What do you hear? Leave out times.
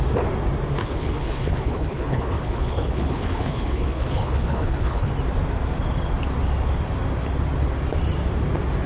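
Steady high-pitched chorus of insects at dusk.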